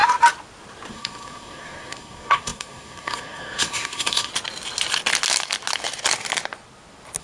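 A few sharp clicks of a clear plastic parts drawer being pulled out and set down, then the crinkling of a metallised anti-static bag being handled, densest from about four to nearly seven seconds in.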